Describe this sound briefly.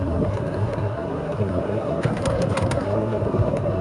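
1993 Club Car DS golf cart driving along a paved path: a steady running noise with scattered knocks and rattles, and a whine that slowly rises in pitch as the cart gathers speed.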